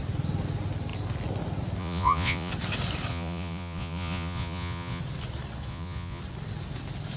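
Forest ambience: a high, rising chirp repeats about once a second over a steady low rumble. About two seconds in comes a short rising squeak from one of the young long-tailed macaques, with a couple of clicks.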